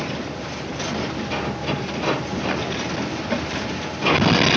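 Cabin noise inside a moving minibus: steady engine and road noise with rattles and knocks from the body, and a louder burst of noise lasting about half a second near the end.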